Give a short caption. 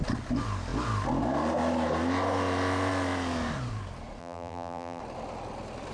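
Large adventure motorcycle launching hard on gravel: the engine revs up sharply with a spray of gravel from the spinning rear wheel, climbs and drops through gear changes, eases off for the tight turn and pulls away again.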